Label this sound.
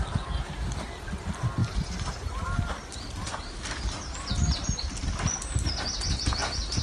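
horse hooves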